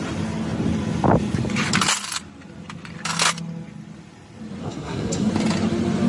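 A few sharp metal clinks and knocks, with a short scrape, from tools and engine parts being handled, then a steady low hum.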